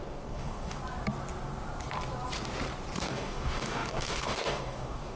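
Clear plastic binder sleeves crinkling and rustling as pages are lifted and turned, with a few light clicks, busier in the second half.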